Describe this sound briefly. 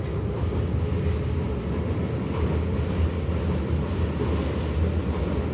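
81-717/714 'nomernoy' metro train running, heard from inside the car: a loud steady low rumble of the car in motion.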